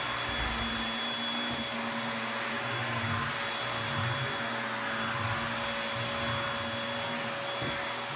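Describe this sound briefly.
Stick vacuum cleaner running steadily with a constant whine while its powered floor head is pushed over a hard floor.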